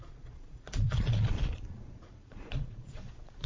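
Computer keyboard typing: a few short runs of keystrokes.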